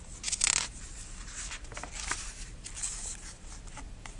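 A page of a hardcover picture book turned by hand: one paper swish about half a second in, then light rustling and soft taps as the spread is smoothed flat.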